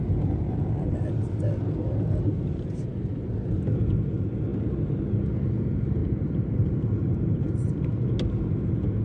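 Steady low road and engine rumble heard from inside a moving vehicle, with a brief sharp click about eight seconds in.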